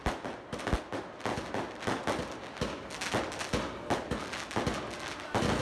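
Fireworks and firecrackers packed into a burning falla monument going off: an irregular string of loud bangs and cracks, several a second, over a steady hissing crackle.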